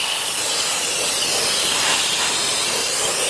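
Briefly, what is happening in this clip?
Compressed-air undercoating spray gun spraying oily rust-proofing, a loud steady hiss of air and atomised oil.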